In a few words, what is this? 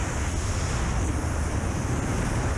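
wind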